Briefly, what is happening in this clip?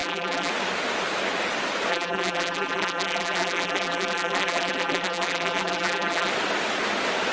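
A waterfall cascading over rock ledges: a steady, even rush of water, hissy and with little deep rumble.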